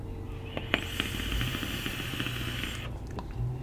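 An e-cigarette being drawn on: a click, then a steady hiss for about two seconds as vapour is pulled through it, stopping abruptly.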